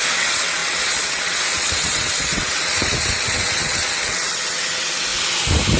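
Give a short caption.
Electric angle grinder with a sanding disc, sanding a brass ball.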